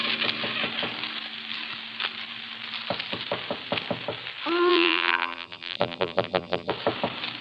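Rapid knocking on a door in two runs of about seven knocks each, with a brief murmuring voice between them, over the steady hiss and crackle of an old 1940s radio recording.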